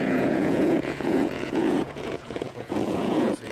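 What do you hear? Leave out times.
Wind buffeting the phone's microphone as the rider moves down the slope: an uneven, gusting rumble that swells and dips.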